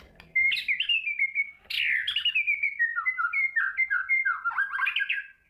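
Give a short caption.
White-rumped shama (murai batu) singing: a long run of varied, fast phrases of rapid down-sweeping notes and trills, broken by short pauses.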